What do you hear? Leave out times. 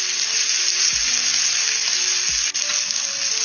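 Ribeye steak searing in hot oil in a cast-iron skillet: a loud, steady frying sizzle that begins as the steak goes into the just-smoking oil.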